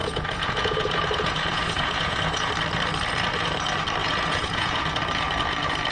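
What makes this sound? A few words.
steam engine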